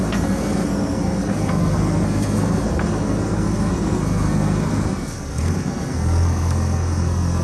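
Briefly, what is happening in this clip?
JCB 3DX backhoe loader's diesel engine running steadily while the backhoe digs.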